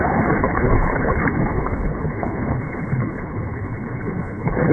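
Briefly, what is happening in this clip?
Pool water splashing and churning from a dog's leap and paddling, settling gradually as the dog swims off.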